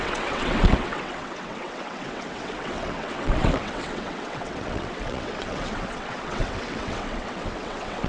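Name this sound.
river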